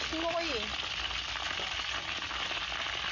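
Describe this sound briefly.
Chicken legs sizzling steadily in hot oil in a large wok over a wood fire.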